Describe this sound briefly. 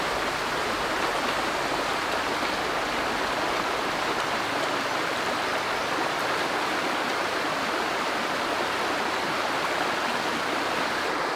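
Shallow rocky stream running over a small cascade, a steady rush of water.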